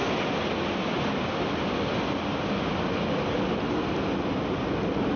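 VL10U electric locomotive with a freight train rolling slowly to a stop, a steady rushing noise, with a brief high squeak near the end.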